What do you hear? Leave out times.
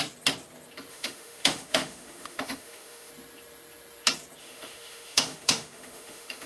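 Sharp hammer taps on a chisel cutting wood, coming irregularly in short runs of two to five strikes with brief pauses between, as the mouth of a wooden rebate plane is trimmed straight.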